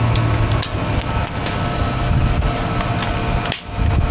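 Homemade 24 V pure sine wave inverter running in standby: a steady low hum with a few fainter steady tones above it, and a few light clicks from handling. The hum breaks off briefly near the end.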